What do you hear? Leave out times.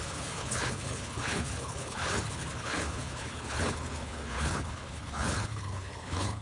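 Heavy truck's diesel engine running, heard close to its triple chrome exhaust pipes: a deep steady note with repeated short surges in loudness.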